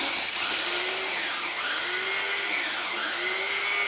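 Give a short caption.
Small, old, low-powered electric food chopper grinding rusks into breadcrumbs.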